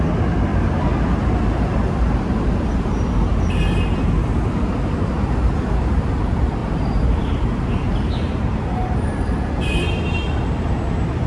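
Steady road traffic from cars and buses passing on a city street, a continuous low rumble. Two short, high chirps cut through it, about three and a half seconds in and again near the end.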